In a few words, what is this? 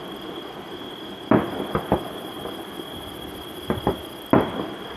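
fireworks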